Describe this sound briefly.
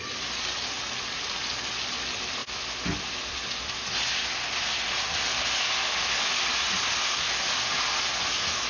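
Beef, potatoes and bell pepper sizzling in a nonstick wok as they are stirred with a plastic spatula.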